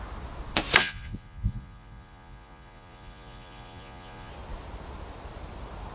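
A single shot from a Weihrauch HW97K .22 spring-piston air rifle: a sharp, loud crack about half a second in, followed by a fainter knock just under a second later.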